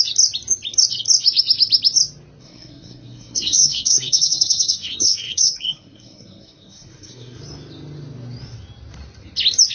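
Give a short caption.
Yellow-fronted canary (Mozambique canary) singing in short bursts of fast, high twittering and trills. There are four loud bursts.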